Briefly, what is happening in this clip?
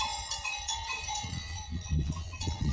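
Many livestock bells on grazing alpine animals clanking and ringing unevenly and continuously, with occasional low rumbles.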